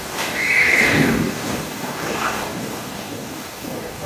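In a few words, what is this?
horse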